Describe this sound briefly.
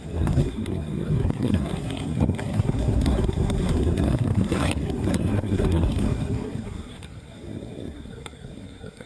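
Mountain bike descending a rough dirt and rocky trail at speed: tyres over dirt and stones, the bike rattling with constant knocks and clicks, and wind rushing over the microphone.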